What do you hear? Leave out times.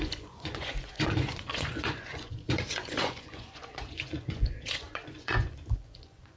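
Spatula stirring lamb pieces in a pot of hot oil.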